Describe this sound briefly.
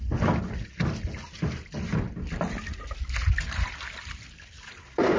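Stones and plastic sheeting being moved by hand: scattered rustling, crinkling and knocks.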